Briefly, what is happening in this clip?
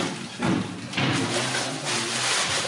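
Irregular rustling and knocking handling noises as things are moved about and searched through in a small room.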